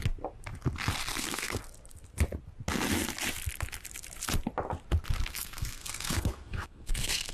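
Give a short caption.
Pomegranate having its arils pried out of the white pith with a knife tip, close-miked. An irregular run of crackles, with sharp cracks now and then, as peel, membrane and seeds give way.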